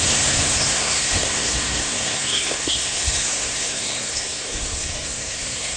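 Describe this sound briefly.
A sleeping Asian elephant snoring.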